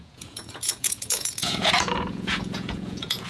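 Knocks and clicks of a wooden cockpit hatch board and its metal latch being handled. About one and a half seconds in, a steady low hum starts.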